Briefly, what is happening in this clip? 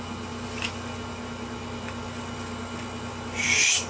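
A steady low electrical hum.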